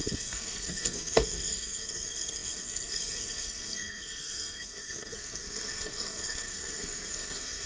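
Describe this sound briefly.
Coleman 424 dual-fuel camp stove burner hissing steadily under pressure, its flame still tall and yellow, as while the generator is warming up after lighting.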